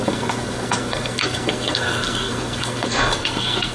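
Soft chewing mouth sounds of someone eating macaroni and cheese, with scattered small clicks, over a faint steady low hum.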